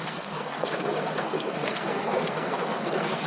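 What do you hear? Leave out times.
Shallow creek water running and rippling steadily.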